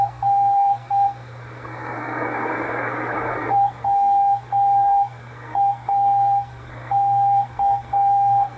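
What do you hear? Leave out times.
Slow Morse code (CW) from experimental station WI2XJP received on shortwave: a single steady beat tone keyed in dots and dashes at about 7 or 8 words per minute, over receiver hiss and a low hum. It repeats its call sign and locator over and over, which seems like some kind of automatic transmission.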